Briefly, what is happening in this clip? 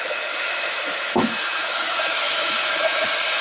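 Electric heat gun running steadily, a loud fan blowing with a constant whine, heat-setting sprayed colour.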